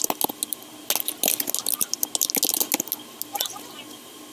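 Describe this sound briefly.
Computer keyboard keys clicking in quick bursts of typing, with short pauses between the bursts.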